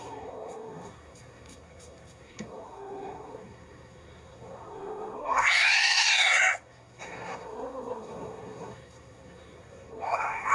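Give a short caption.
Domestic cat yowling while its front paw is held and treated, about four drawn-out calls.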